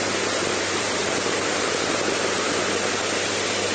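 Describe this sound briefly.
Steady rush of airflow over the microphone of a camera mounted outside a Zenith STOL CH750 in cruise flight, with the light aircraft's engine and propeller drone as a faint, even low hum underneath.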